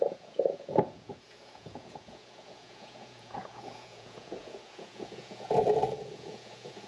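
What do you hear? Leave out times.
Chopped rhubarb pieces handled and dropped into a glass measuring cup from a plastic bowl: irregular rustling and knocking that comes and goes.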